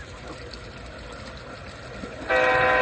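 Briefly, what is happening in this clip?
Sound-decoder diesel horn of a G-scale Bachmann Dash-9 model locomotive, played from its onboard TSU-4400 sound system.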